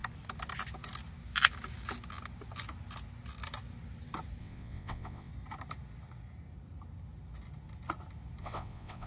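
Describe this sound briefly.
Plastic clicking and scraping as a part is worked free from a fuel pump module's plastic housing by hand.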